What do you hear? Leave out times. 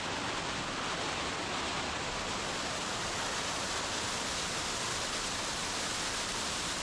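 Waterfall pouring down, heard close up as a loud, steady rush of falling water.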